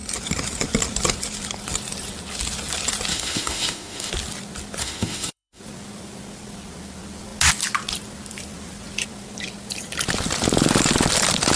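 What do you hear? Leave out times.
Kitchen prep sounds: scattered knife taps on a wooden cutting board as ripe bananas are cut, a busy stretch of rustling, crackly handling noise.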